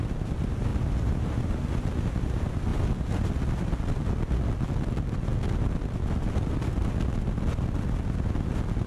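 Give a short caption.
Aquarium filter and bubbling tank water making a steady rushing, rumbling noise, with a few faint clicks.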